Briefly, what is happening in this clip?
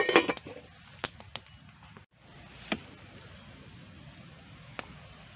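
Irregular clinks and knocks of a metal cooking pot and utensils as ingredients are handled and dropped into the pot, singly and in quick clusters, over a low steady outdoor hiss.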